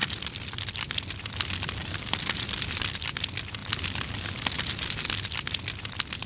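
Fire crackling: dense, irregular crackles over a steady low rumble.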